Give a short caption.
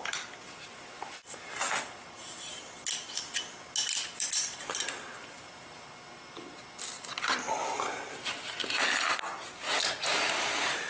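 Handling noises from hand tools at a workbench: a string of sharp clicks and clinks.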